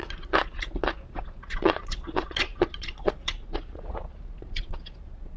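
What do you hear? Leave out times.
Close-miked mouth sounds of chewing enoki mushrooms from a chili-oil broth.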